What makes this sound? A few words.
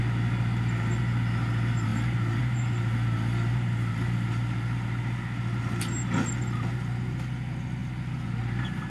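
bulldozer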